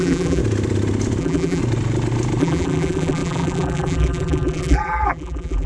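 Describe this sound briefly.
A dirt bike engine running steadily on a trail.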